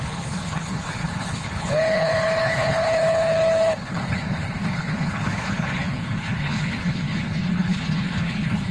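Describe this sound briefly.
Steam whistle of ČSD steam locomotive 434.2186: one short blast.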